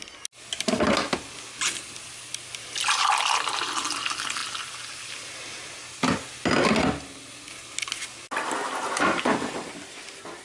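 Coffee poured from a glass carafe into a ceramic mug: a steady liquid pour lasting a couple of seconds. Around it come several sharp clunks and knocks of kitchenware being handled and set down, the loudest of them about a second in and again about six seconds in.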